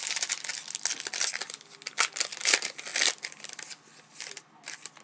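Crinkling and tearing of a 2007 Topps football card pack wrapper being opened, dense for the first three and a half seconds, then a few scattered crackles.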